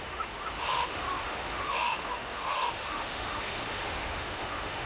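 Birds calling, four calls in the first three seconds, over a steady low rumble of wind and small waves breaking on a beach.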